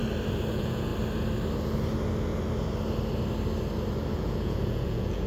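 An engine running steadily, a constant low rumble with no change in pace.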